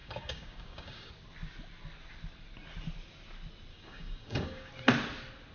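Light knocks and clicks from handling the car's boot and rear-seat fittings. Then two solid thumps about four and a half and five seconds in, the second the louder, as a panel or latch is shut.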